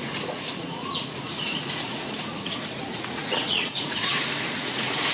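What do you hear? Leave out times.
A few short, scattered bird chirps over a steady outdoor background hiss, with a handful of faint clicks.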